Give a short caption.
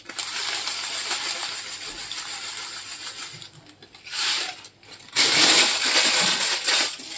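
Dry ingredients, sugar and starch, being poured into an aluminium saucepan of cocoa powder.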